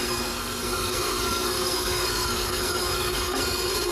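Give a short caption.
KitchenAid Professional 6 stand mixer motor running at speed, the paddle beating hot choux paste as egg is added; the mixer is turned up to drive the steam out of the dough.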